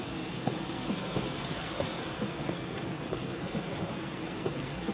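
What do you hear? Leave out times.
Steady car-cabin noise from a car driving on rain-soaked roads.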